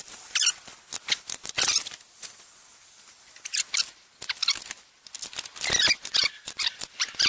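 Metal sockets and hand tools clinking and clicking as they are handled in a toolkit: a string of sharp clinks, with a quiet stretch about two and a half seconds in.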